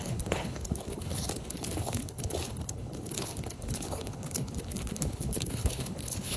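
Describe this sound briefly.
Campfire of split wood and kindling catching and burning.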